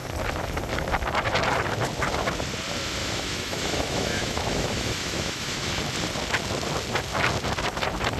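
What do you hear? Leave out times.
Strong wind buffeting the microphone.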